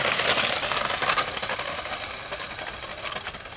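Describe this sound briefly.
A radio-controlled car's electric motor and gears whirring in several separate runs, getting louder and quieter as the car speeds up and slows down.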